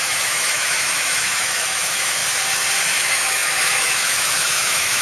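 A steady, loud, high hiss that does not change.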